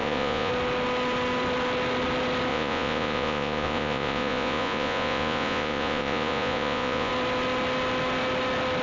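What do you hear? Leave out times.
Small aircraft's motor and propeller running steadily at near-constant pitch, heard loud and overdriven through a camera mounted on the plane, with wind rush.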